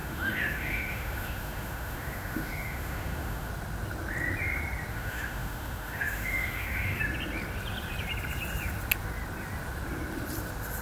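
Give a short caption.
Outdoor field ambience: birds chirping on and off over a steady high-pitched hum and a low rumble.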